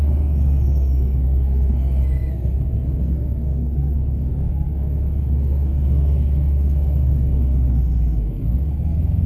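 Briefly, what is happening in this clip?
Car engine and road noise heard from inside the cabin: a steady low drone while cruising.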